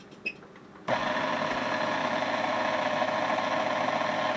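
A 1970s Sunbeam Mixmaster EM-3 mixer's small universal motor starts up by itself about a second in and runs steadily. The faulty off switch will not stay in the off position unless it is held.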